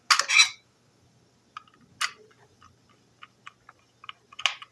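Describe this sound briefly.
Parts of a toy Spencer locomotive clicking and knocking as they are handled and fitted back together: irregular taps and small clicks.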